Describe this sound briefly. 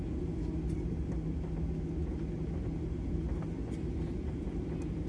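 Steady low drone of a jet airliner's engines and cabin, heard from inside the cabin at a window seat while the plane rolls along the ground. The pitch holds even, with no spool-up.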